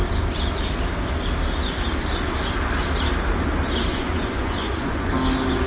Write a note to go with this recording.
On this particular occasion, recording of the Dawn Chorus was further complicated (or maybe enhanced) by the rain.